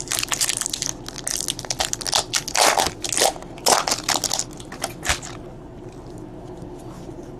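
Wrapper of a Donruss baseball card pack crinkling and tearing as it is ripped open by hand: a dense run of sharp crackles lasting about five seconds, loudest just past the middle, then stopping.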